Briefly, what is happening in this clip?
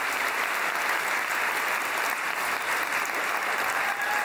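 An audience applauding steadily.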